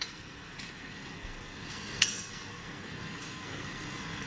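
Kitchen scissors cutting through the shell of a cooked king crab leg: a few short, sharp snips, the clearest about two seconds in and another near the end.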